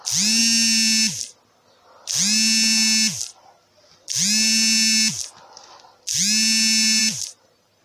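An electric buzz going on and off in a regular pattern: four buzzes of about a second each, two seconds apart. Each one rises quickly in pitch as it starts, holds one steady tone, and falls away as it stops.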